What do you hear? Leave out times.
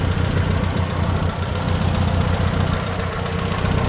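Case 530 tractor's four-cylinder engine, running on LP gas, idling steadily.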